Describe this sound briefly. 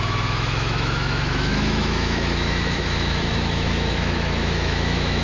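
Predator 670 V-twin engine running under way, with a steady whine that wavers in pitch.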